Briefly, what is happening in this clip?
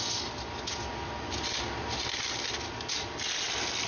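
Pepper and tomato plant leaves rustling in irregular short bursts as hands push through the foliage, over a faint steady hum.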